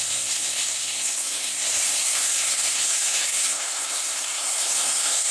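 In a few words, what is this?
frying food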